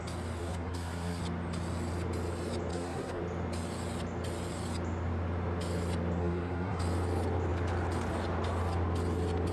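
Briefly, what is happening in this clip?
Aerosol spray can of acrylic enamel paint hissing in short bursts one after another, with brief gaps, as it sweeps along a motorcycle frame. A steady low hum runs underneath.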